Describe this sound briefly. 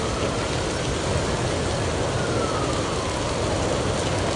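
Bushfire burning through trees: a steady crackling hiss.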